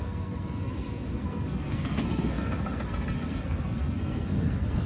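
BNSF intermodal freight train's double-stack container well cars rolling past, a steady low rumble of wheels on rail.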